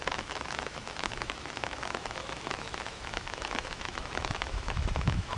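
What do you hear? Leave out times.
Rain falling: a steady hiss dotted with many small raindrop ticks.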